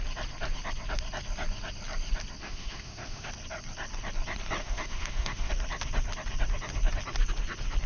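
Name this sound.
dog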